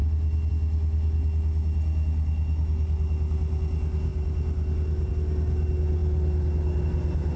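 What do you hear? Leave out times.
Train running, a loud steady low rumble.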